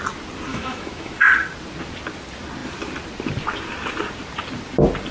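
A person chewing a mouthful of sausage roll: faint mouth and chewing sounds, a short breathy sound about a second in, and a single sharp knock about four and a half seconds in.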